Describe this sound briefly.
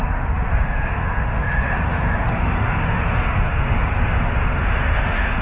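Airbus A340 airliner on short final, its four jet engines giving a steady rushing drone with a thin whine on top, as the jet passes low toward the runway.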